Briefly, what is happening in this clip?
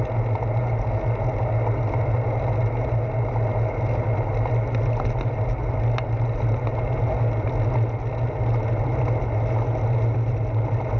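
Steady rumble of bicycle tyres rolling on asphalt, with wind and vibration, picked up through a handlebar-mounted GoPro action camera. A few faint ticks are scattered through it.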